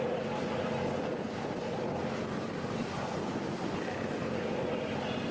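Tour boat's engine running steadily as the boat cruises along, a continuous even drone mixed with the wash of water past the hull.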